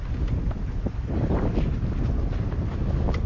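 Wind buffeting the microphone: a steady, heavy low rumble with no voice over it.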